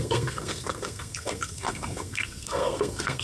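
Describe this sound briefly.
Close-up eating sounds of fish curry and steamed rice: wet chewing and smacking in quick, irregular clicks, along with fingers mixing rice on a steel plate.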